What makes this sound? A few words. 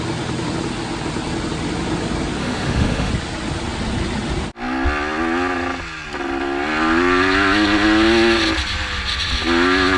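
ATV engine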